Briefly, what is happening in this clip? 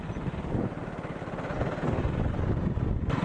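Motorcycle engine running at low speed on a rough dirt track, with wind noise on the microphone.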